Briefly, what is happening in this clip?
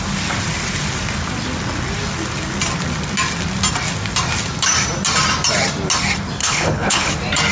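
Teppanyaki chef's metal spatula working egg on a steel griddle over a steady sizzle of frying.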